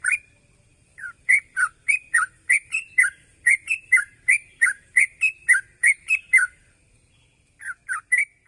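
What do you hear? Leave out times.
Yellow-vented bulbul (trucukan) singing.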